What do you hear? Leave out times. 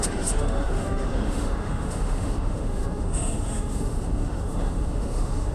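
Steady low rumble of room noise in a large auditorium, with indistinct murmured conversation in the background.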